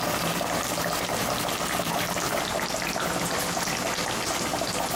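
Curry gravy simmering in a pan: faint, irregular bubbling with many small pops.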